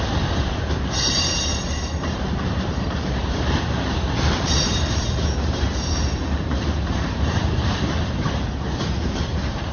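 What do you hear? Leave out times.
Freight train rolling past, a loud steady rumble of cars on the rails.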